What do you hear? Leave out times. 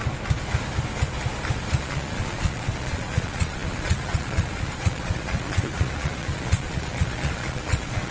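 Sawmill's engine-driven band saw machinery running without cutting.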